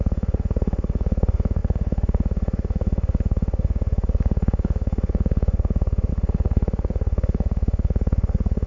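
Steady low hum with a rapid, even pulsing, the background noise of an old optical film soundtrack. It stops abruptly near the end.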